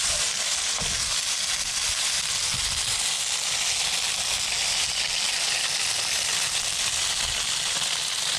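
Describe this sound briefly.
Mullet fillets frying in hot oil in a pan: a steady, dense sizzle.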